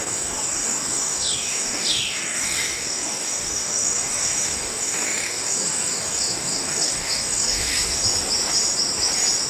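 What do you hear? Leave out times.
Tropical forest ambience: a steady high-pitched insect chorus.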